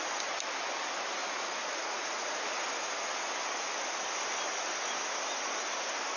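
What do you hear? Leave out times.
Steady rushing of a mountain river over rapids, with a continuous high-pitched drone of insects over it.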